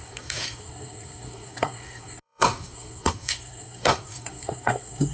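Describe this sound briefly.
Machete chopping into a round block of wood.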